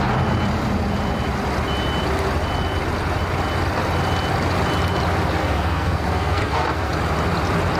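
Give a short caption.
Yamaha 115 outboard motor idling steadily.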